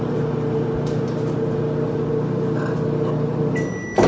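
Over-the-range microwave oven running with a steady hum while softening butter. Nearly four seconds in the hum stops, a single short high beep sounds, and a sharp click follows.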